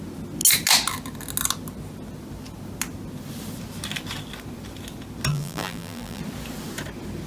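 A drink can's ring-pull is cracked open, giving a sharp snap and a short fizz of escaping gas about a second in. Quieter handling and rustling noises follow.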